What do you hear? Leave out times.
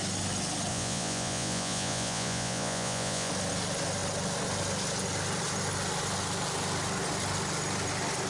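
Craftsman riding lawn mower running steadily under load as it mulches dry leaves.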